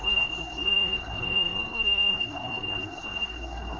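A steady, high, pure ringing tone held at one pitch, over a low hum that swells and fades in level about once a second.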